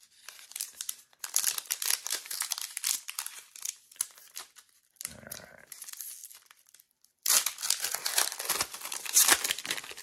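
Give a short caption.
Foil Pokémon booster pack wrapper being torn open and crinkled, in three spells of crackling, the last the loudest.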